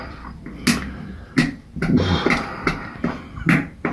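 Sharp plastic clicks from a Müllermilch bottle's cap being picked and pried at with the fingers, three clear clicks spread over a few seconds among softer handling noise: the cap is hard to get open.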